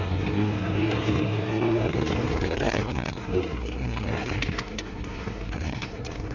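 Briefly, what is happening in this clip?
Toyota 4x4's engine running, heard from inside the cabin while driving over a rough dirt track, its note shifting up and down with the throttle.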